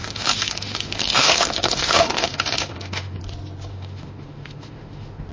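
A 2015 Topps Heritage High Number baseball card pack wrapper being torn open and crinkled in the hands. The crackling is loudest about one to two and a half seconds in, then gives way to a few soft ticks as the cards are slid out.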